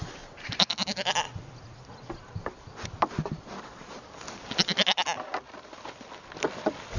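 A goat bleating twice, a wavering call about half a second in and another about four and a half seconds in, with short knocks of hooves on a wooden deck between them and a loud thump near the end.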